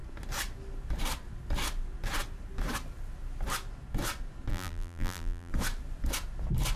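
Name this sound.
paintbrush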